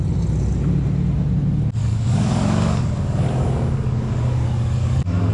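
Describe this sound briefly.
Classic cars' engines running as the cars pull out, idling and revving.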